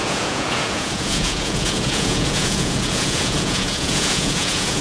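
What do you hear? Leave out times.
Hurricane wind and driving rain, with wind buffeting the microphone.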